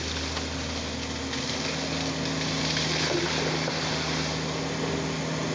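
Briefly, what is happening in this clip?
Yanmar ViO55 mini excavator's diesel engine running steadily as the machine digs, its tone shifting a few times as the hydraulics work the boom and ditching bucket.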